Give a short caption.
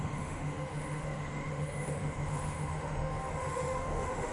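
Electric metro train running on an elevated track, heard from inside the car: a steady rolling rumble with a motor whine that rises in pitch as the train gathers speed.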